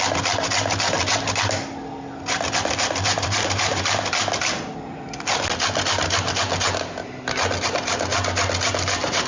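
White radish (mooli) being grated by hand on a stainless steel box grater over a steel plate: quick rasping strokes, several a second, broken by three short pauses.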